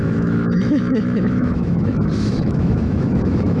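Yamaha MT-125's single-cylinder four-stroke engine running under way. It is steady at first, then wind rushing over the helmet-mounted microphone covers it for the rest of the time.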